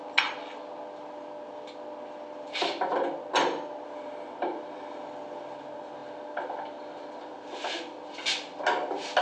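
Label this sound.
shower valve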